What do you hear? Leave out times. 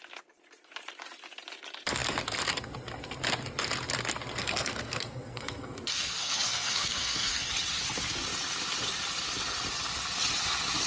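Kitchen cooking sounds.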